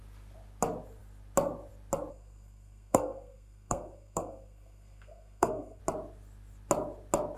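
Stylus pen tapping against the glass of an interactive touchscreen board while handwriting a word: about a dozen short, irregular taps.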